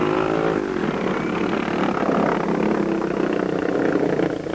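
Motorcycle engine passing close by, its note dropping over the first second, then running on steadily.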